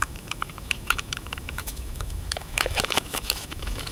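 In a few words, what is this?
film wrapper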